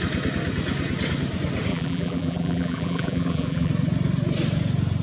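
Motorbike engine idling steadily with an even low pulsing rumble, with a few short clicks over it.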